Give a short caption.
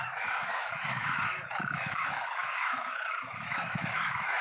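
A large flock of demoiselle cranes calling together: a dense, unbroken chorus of many overlapping calls.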